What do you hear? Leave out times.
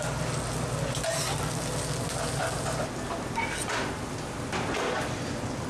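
Eggs and beef patties sizzling on a steel flat-top griddle.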